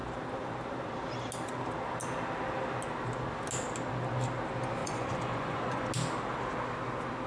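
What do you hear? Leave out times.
Small plastic clicks and taps as a tablet's mainboard is handled and pressed into its plastic frame.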